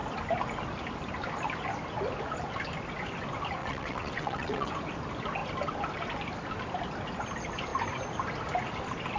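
Trickling, dripping water: a steady low bed of many small irregular drips and splashes.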